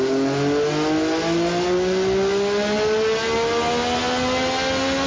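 Yamaha Tracer 900's three-cylinder engine through an Akrapovic racing exhaust, pulling under load on a motorcycle dyno. The revs climb steadily and smoothly, the exhaust note rising all the way.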